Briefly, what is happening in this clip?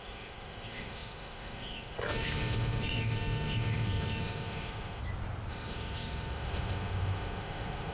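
Frogs calling to mate at a small pond: a low, steady droning call.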